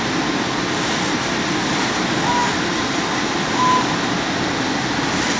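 Two-head laser cutting machine running while it cuts, a steady mechanical noise with two brief faint tones about two and a half and three and a half seconds in.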